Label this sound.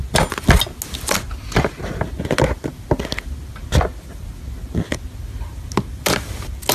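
slime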